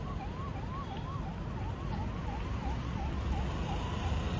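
Distant siren of a motorcade vehicle in a fast yelp, its pitch rising and falling about three times a second and growing fainter after about two seconds, over a low rumble of traffic.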